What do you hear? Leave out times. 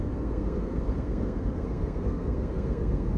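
Car driving at a steady speed on a highway: a steady low rumble of road and engine noise.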